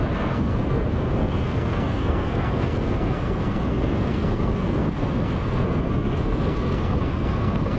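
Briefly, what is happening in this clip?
Wind buffeting the microphone over a motorcycle's engine, which runs steadily while riding along a road. A faint steady high tone sits over the rumble throughout.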